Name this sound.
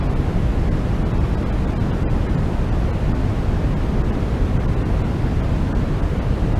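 trail camera hiss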